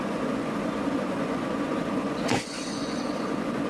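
A single sharp click or snap about two and a half seconds in, with a brief high ring after it, over steady room hiss.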